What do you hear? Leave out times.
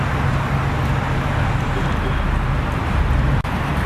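Steady rumble and hiss of road traffic with a low, even hum.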